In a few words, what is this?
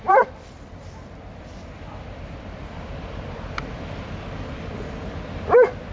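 dog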